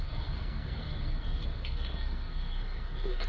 乳山遊客中心, Kinmen County - Mother and child
In the next port, Mother and child